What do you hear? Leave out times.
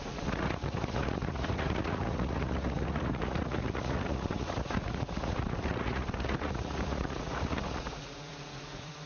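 Vehicle engine idling steadily.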